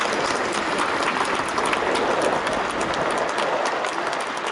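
Large crowd applauding in a stadium: a dense run of many overlapping claps, loudest about halfway through.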